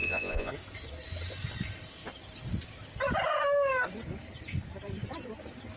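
A rooster crows once, about two and a half seconds in, a single call lasting about a second.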